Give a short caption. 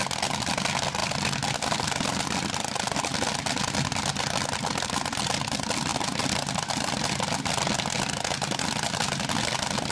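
Supercharged Chevrolet V8 of a front-engine dragster running very loud and steady after firing up, a dense unmuffled exhaust blare.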